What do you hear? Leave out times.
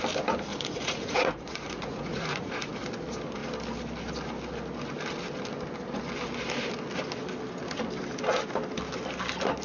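Wrapping paper crinkling and rustling as hands wrap and tie jute twine around a paper-wrapped parcel, with scattered light taps and knocks on a wooden tabletop.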